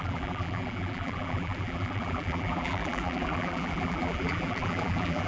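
A train running at the station: a steady low hum under an even noise that slowly grows louder.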